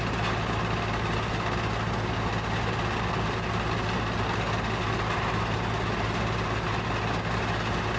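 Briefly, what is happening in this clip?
Stone crusher plant machinery running steadily, a constant low mechanical hum with no distinct rock impacts.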